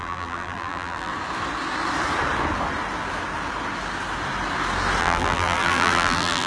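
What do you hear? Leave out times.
Road traffic.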